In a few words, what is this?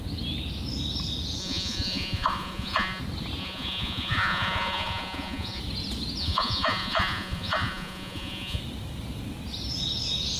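wild turkey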